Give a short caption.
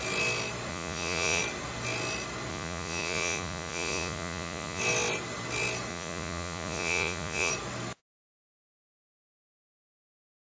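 Surface grinder and its rotary phase converter running with a steady hum.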